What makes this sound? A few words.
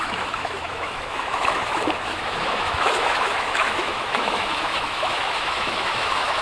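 waves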